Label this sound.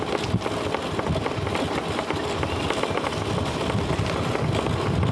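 motorcycle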